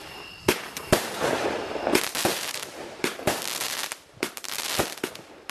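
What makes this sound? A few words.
firework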